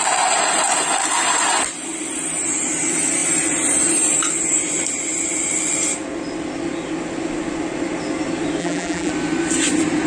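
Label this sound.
welding arc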